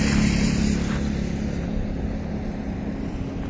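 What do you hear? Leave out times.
Highway traffic.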